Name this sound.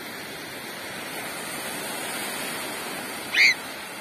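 crow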